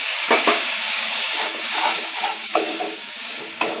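Onion-tomato spice masala sizzling in hot oil in a non-stick pan just after a splash of water has gone in, while a wooden spatula stirs it, scraping and tapping against the pan. There are a few sharp clicks from the spatula over a steady sizzle.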